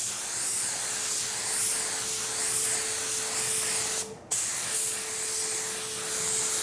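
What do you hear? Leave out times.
Gravity-feed LVLP spray gun hissing with compressed air as it dusts a light blending coat of automotive basecoat onto a car door.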